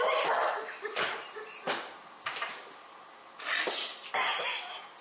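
A man's pained non-verbal cry at the start, followed by several harsh, gasping breaths, as he reels from the burn of too much real wasabi.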